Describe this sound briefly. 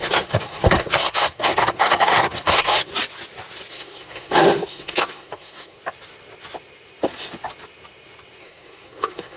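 MDF parts of a homemade table saw sled handled and fitted together on a wooden workbench: scattered light knocks and clicks.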